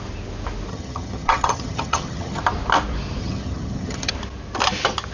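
A few light, irregular clicks and taps from a computer motherboard being handled, its hard plastic and metal parts knocking against fingers and each other.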